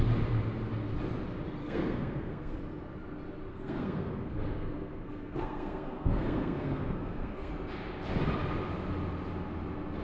Brest, Belorus - Assembly of a new floor to the train
From inside the coach while it's lifted and workers assemble a new floor. The train including all passengers entered a hall where the process takes place in order to make it fit the size of Russian rails. Binaural recording (Tascam DR-07 + OKM Klassik II).
Brest, Belarus, October 2015